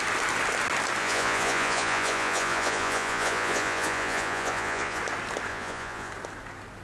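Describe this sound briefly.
Audience applauding.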